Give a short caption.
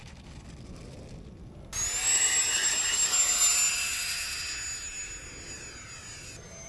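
Whine of a radio-controlled electric ducted-fan jet at high throttle.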